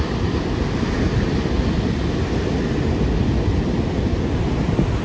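Ocean surf breaking and washing up the beach in a steady rush, with wind buffeting the microphone as a choppy low rumble.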